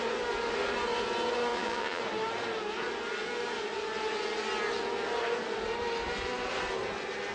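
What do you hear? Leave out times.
A pack of 600cc micro sprint cars racing, several engines running at high revs together, their pitch rising and falling as they go around the track.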